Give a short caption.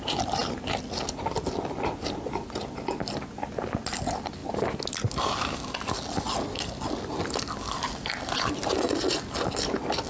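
Close-miked mouth sounds of eating crispy cheese balls: chewing and crunching with many short, irregular crackles as the crisp crust breaks.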